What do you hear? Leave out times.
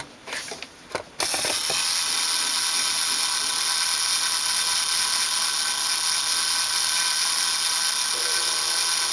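Polaroid 430 camera's built-in mechanical development timer.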